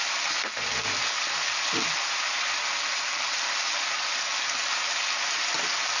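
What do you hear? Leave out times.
Food frying in hot oil in a pan, a steady sizzle.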